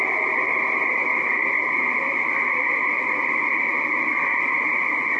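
A dense chorus of Pacific tree frogs, many calling at once so the calls merge into one steady sound.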